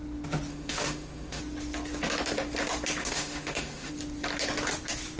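Close handling noise: an irregular run of soft clicks and rustles, with one sharper knock near the end, over a steady low hum.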